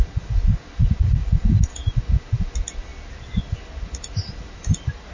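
Computer mouse clicking irregularly, a handful of sharp clicks among dull low thumps.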